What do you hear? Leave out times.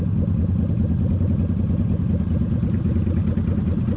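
Motorcycle engines idling with a steady low rumble, heard close up from the rider's own bike as it rolls to a stop and sits in traffic.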